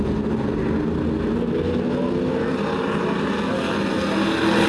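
A pack of race trucks' engines running together at speed on the track. The sound gets louder about four and a half seconds in as the field comes closer under power.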